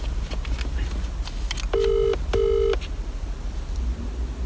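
British telephone ringback tone through a smartphone's speaker, with an outgoing call ringing unanswered: one double ring about two seconds in, and the next double ring starting right at the end.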